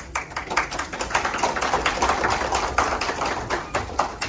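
Audience applauding, a dense patter of hand claps that swells through the middle and thins out near the end.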